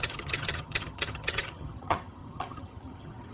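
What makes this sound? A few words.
handling noise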